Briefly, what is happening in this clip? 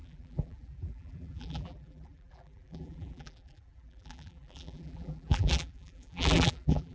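Scattered rustling and scraping, broken by several sharp knocks.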